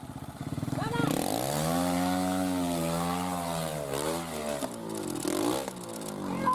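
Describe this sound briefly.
Trials motorcycle engine revving as the bike climbs a steep rocky slope.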